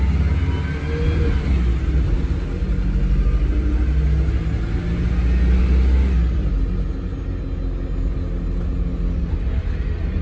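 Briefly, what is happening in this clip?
Inside a 2009 MAN 16.240 city bus with a Voith automatic gearbox.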